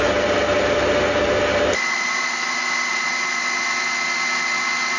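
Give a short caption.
Hafco AL250G metal lathe turning down a mild steel bar with a carbide tool under coolant: steady machine running with a high whine.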